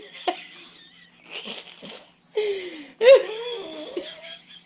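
A girl's squeals and giggles, with several falling and wavering cries, as she reacts to the extreme sourness of Extreme Sour Patch Kids candy in her mouth.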